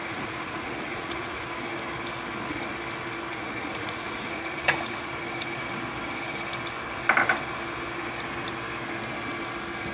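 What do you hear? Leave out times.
KitchenAid stand mixer running steadily on low speed, its motor humming as the beater mixes thick cream cheese batter.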